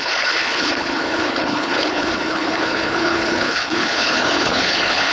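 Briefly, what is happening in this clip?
Hartford VR150 150cc single-cylinder motorcycle riding over a loose, stony dirt track: faint engine under a steady rushing noise.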